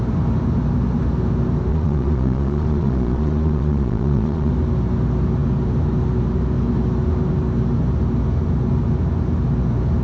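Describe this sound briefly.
Cabin noise of a Bombardier Dash 8-Q200 in flight: the steady drone of its Pratt & Whitney PW123 turboprop engines and propellers, heard from a seat beside the propeller, a low rumble with several steady humming tones in it.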